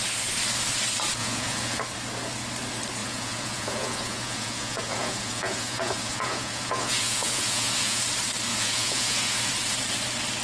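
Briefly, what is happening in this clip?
Vegetables and tofu sizzling in a hot wok while a wooden spoon stirs them, knocking and scraping against the pan.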